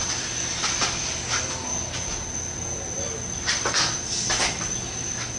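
Dull thumps of hands and feet landing on a floor mat during one-handed cartwheels: one just after the start and a few more around three and a half to four and a half seconds in. A steady high-pitched whine runs underneath.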